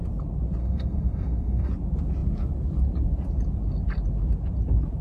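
A person chewing a bite of chocolate and pecan slice with mouth closed: soft, scattered crunchy clicks, one sharper click near the end, over a steady low rumble.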